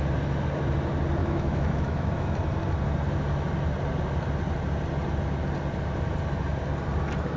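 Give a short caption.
Western Star 4800 truck's diesel engine and road noise heard inside the cab while cruising at about 1500 rpm: a steady low drone.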